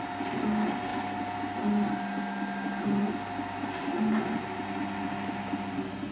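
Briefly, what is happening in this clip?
Prusa i3 3D printer running a print: its stepper motors whine in short notes that jump from pitch to pitch as the print head moves, over a steady hum that runs underneath.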